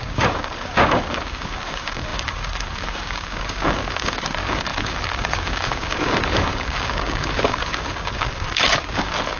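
Sharp cracking knocks, three in the first second or so and a louder one near the end, over a steady rustling hiss.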